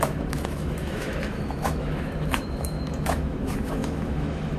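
Clear slime made from transparent glue and borax being poked and squeezed by fingers, giving small irregular clicks and pops.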